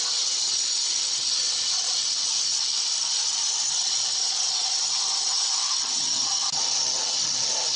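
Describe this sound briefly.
Handheld electric stone cutter with a water-fed diamond blade cutting through a polished black granite slab: a steady, high-pitched grinding hiss.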